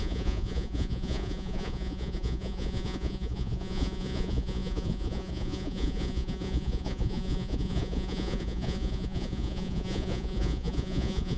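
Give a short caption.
Bicycle rolling over cobblestones: a steady, loud rumble and rattle.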